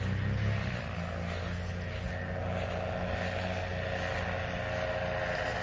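Tandem paramotor's engine and propeller droning steadily as it climbs away after take-off.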